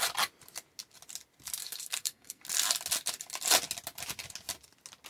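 A hockey card pack taken from the box and its wrapper torn open and crinkled, heard as a run of sharp rustling bursts. The bursts are loudest about two and a half to three and a half seconds in and die away near the end.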